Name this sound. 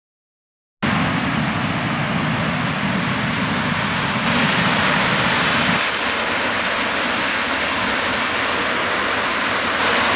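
gas leak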